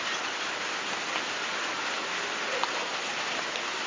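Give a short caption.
Steady rain falling, an even hiss, with a few sharp taps of single drops.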